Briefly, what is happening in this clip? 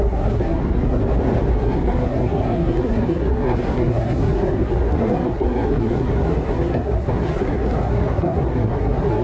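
Semboku 7020 series electric train running at speed, heard from inside the passenger car: a steady rumble of wheels on rail with a steady hum and a few brief knocks from the track.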